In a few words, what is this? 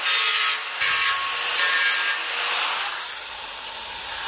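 belt sander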